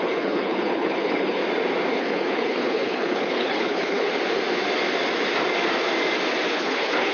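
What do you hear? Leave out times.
New York City Subway R62A cars running through an underground station: a steady loud rumble of steel wheels on rail.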